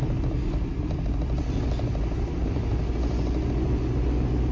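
Renault Kwid on the move, heard from inside the car: a loud, steady low rumble of engine and road noise.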